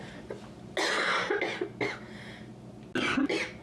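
A young woman coughing, about five short coughs spread over a few seconds.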